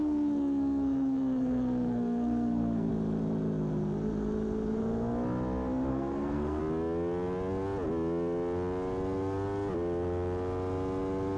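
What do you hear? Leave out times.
A 2019 Aprilia Tuono V4 1100 Factory's V4 engine under hard acceleration on track. Its pitch climbs.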